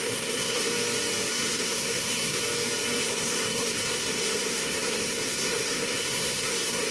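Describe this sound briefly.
Steady drone of ship's engine-room machinery, a constant hum with several held tones.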